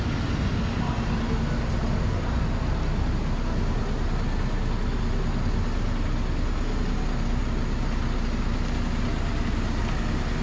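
Hanoi Metro electric train running, a steady low rumble with a faint even hum over it.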